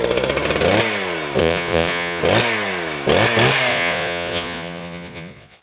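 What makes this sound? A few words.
chainsaw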